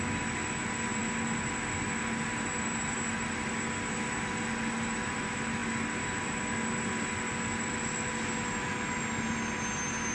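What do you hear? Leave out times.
CO2 laser marking and cutting machine running steadily.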